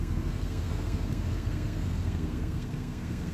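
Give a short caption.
Cabin sound of a Plaxton Beaver 2 minibus on the move: its diesel engine and road noise.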